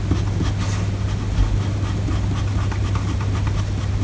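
Pencil lead scratching faintly on paper in quick, short strokes, drawing small soft curls.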